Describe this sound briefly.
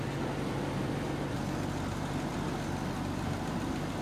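Corn meal grinder running, a loud, steady mechanical drone with no break.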